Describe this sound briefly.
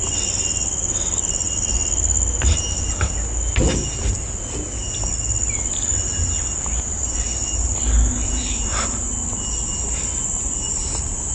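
Steady high-pitched insect drone, with occasional short bird chirps, a few soft knocks and a low rumble underneath.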